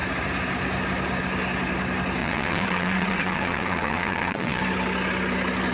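Heavy truck's diesel engine idling steadily with a low, even hum, run after a start to build up air pressure in the air-brake system.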